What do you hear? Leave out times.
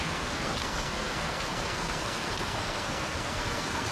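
Steady rush of a rocky forest stream flowing over boulders, with a few faint light clicks.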